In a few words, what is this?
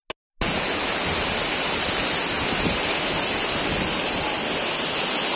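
waterfall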